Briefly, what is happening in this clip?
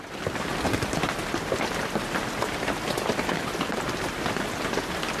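Steady rain, with many separate drops striking a surface.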